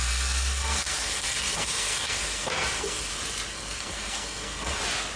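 Cheese-filled potato dumpling dough sizzling in a hot, oil-brushed waffle iron, a steady hiss, with a sharp click about two and a half seconds in.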